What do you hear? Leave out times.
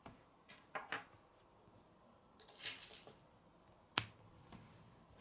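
K'nex plastic pieces clicking as they are snapped together, a few separate sharp clicks with a short rustle of parts being handled.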